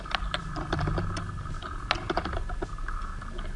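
Typing on a computer keyboard: a run of irregular, quick key clicks.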